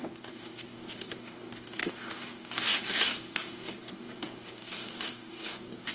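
Vinyl LP being slid out of its cardboard album jacket in its paper inner sleeve: a string of short papery rustles and scrapes, the loudest about two and a half seconds in.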